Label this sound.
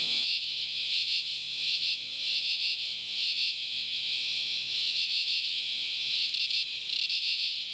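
cicada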